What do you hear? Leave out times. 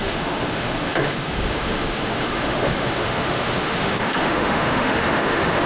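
Stuffed dough pastries deep-frying in a wide pan of hot oil, sizzling steadily, with a handful of sharp clicks of metal tongs against the pan and pastries.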